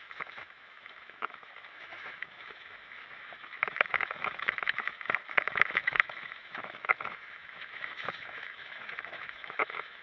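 Mountain bike clattering over a rough dirt and gravel trail: tyres crunching and the bike's parts knocking and rattling over bumps, with a dense run of knocks about three and a half to five and a half seconds in.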